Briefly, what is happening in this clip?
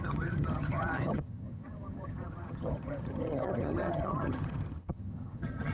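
Indistinct voices of several people talking over a steady low hum on the sound track.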